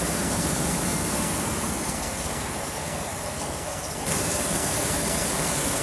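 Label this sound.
seed cleaner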